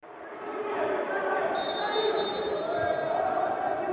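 Live sound of an indoor futsal match: voices of players and spectators echoing in a gymnasium, with a futsal ball thudding on the wooden court. It starts abruptly after a brief silence.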